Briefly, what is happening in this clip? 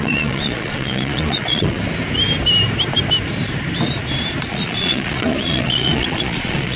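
Small birds chirping over and over in short, high notes.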